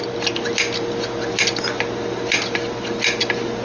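Drum-type TV channel tuner from an Admiral television being turned by hand. Its detent and spring-loaded contacts snap over the drum's dome-shaped contacts in sharp metallic clicks, about nine of them, irregularly spaced.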